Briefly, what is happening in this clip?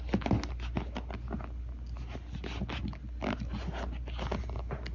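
Needle-nose pliers gripping and working a metal lace hook on a leather boot: irregular clicks, taps and scrapes of steel on metal and leather.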